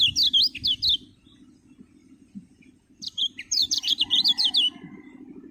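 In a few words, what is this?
songbird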